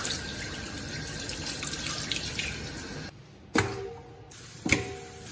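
Tap water running into a sink while raw chicken drumsticks are washed under it, stopping suddenly. Then two sharp knocks about a second apart, each with a short metallic ring, as drumsticks are dropped into a stainless steel bowl.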